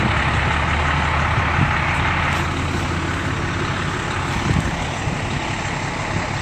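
Large truck engine idling steadily, with gusty wind blowing over the microphone.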